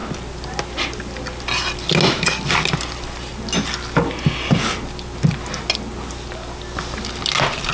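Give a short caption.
Kitchen knife cutting a skinned rabbit into pieces on a cutting board: about a dozen sharp knocks of the blade striking the board at irregular intervals, with softer cutting and handling of the meat between. A faint steady hum runs underneath.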